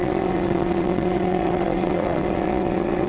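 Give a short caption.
Kawasaki Ninja 250FI's parallel-twin engine running at a steady engine speed while the motorcycle is ridden, heard from the rider's seat.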